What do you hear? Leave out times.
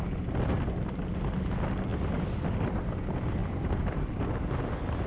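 Wind rumbling on the microphone of a bonnet-mounted camera on a moving car, with the car's engine and road noise underneath.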